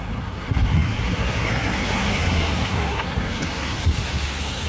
Sound effects > Vehicles
Recording of a car near a roundabout in Hervanta, Tampere, Finland. Recorded with an iPhone 14.
automobile, car, outside, vehicle